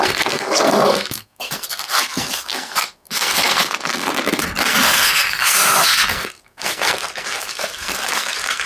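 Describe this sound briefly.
A photo printer is pulled from its box: plastic wrap crinkling and rustling, and white foam packing blocks rubbing and scraping, in irregular bursts with a few knocks.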